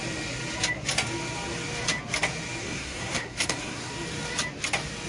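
Tongxing TX280TI 18G computerised flat knitting machine running, its carriage working the needle bed with a steady mechanical hiss. A short cluster of sharp clicks comes about every one and a quarter seconds.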